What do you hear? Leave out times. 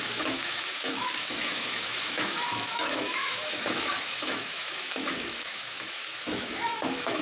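Sliced onions frying in hot ghee in an aluminium kadai, a steady sizzle, while a metal spoon stirs and scrapes them around the pan.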